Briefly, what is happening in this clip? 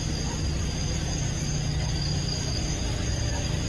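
A steady outdoor insect chorus: several high tones held evenly throughout over a low background rumble.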